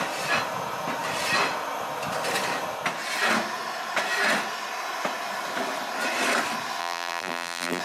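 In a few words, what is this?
shovel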